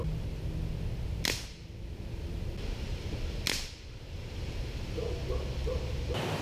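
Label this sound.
air rifle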